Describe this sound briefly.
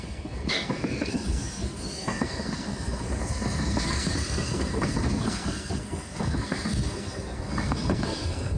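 Freight train of tank cars passing close by: a loud, steady rumble of steel wheels on rail with a regular clickety-clack over the rail joints.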